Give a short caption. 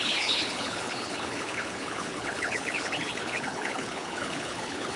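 Steady rush of a waterfall with wild birds calling over it.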